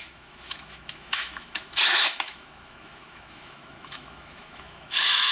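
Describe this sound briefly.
Power drill spinning a wire wheel brush to scrub old Loctite thread locker off wheel bolts. After a few light clicks of handling.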